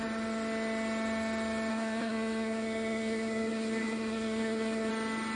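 Hydraulic power unit of a copper baler running: its motor and pump give a steady hum with a clear, even whine.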